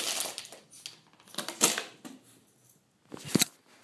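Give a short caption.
Scuffling: irregular clicks, scratches and rustling as a blue nose pit bull puppy scrambles and play-attacks right at a handheld phone, which is being knocked about. There are a few louder stretches of rustle along the way.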